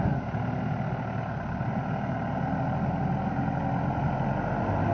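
Case JX75C loader tractor's diesel engine running steadily as the tractor manoeuvres, growing slightly louder toward the end.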